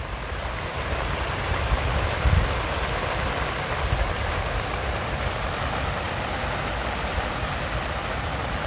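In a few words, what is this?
rain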